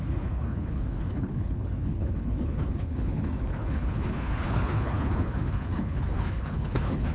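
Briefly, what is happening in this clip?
Alpencoaster roller coaster train running on its track.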